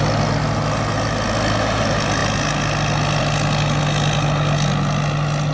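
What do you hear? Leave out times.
Rice combine harvester running steadily while it harvests, its engine giving a constant hum.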